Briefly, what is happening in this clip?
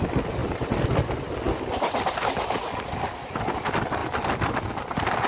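Mumbai local electric suburban train running at speed, heard from inside the coach: a steady rumble and rush of wind with frequent rattles and clatter.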